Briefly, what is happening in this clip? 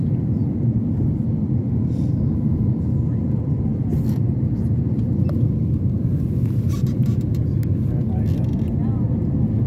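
Steady low rumble of jet engines and rushing airflow heard inside an airliner cabin in flight.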